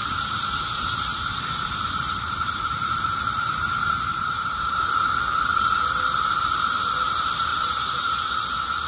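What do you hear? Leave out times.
Chorus of periodical cicadas.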